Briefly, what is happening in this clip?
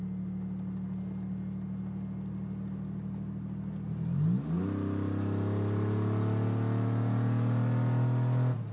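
Turbocharged engine of a heavy SUV heard from inside the cab, pulling loudly under hard acceleration.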